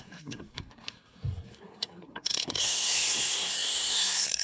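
Conventional fishing reel whirring loudly, starting about two and a half seconds in, after a few light clicks.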